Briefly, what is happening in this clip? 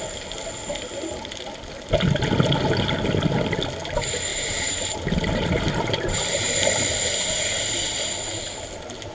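Underwater sound of a scuba diver breathing through a regulator.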